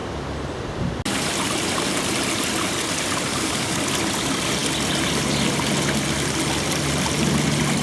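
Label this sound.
running water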